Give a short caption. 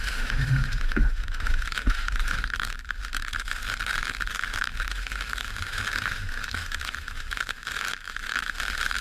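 Wind noise and the hiss of skis sliding over fresh snow, heard from a camera on a pole carried downhill: a steady rushing noise with gusts of low rumble and a few light knocks.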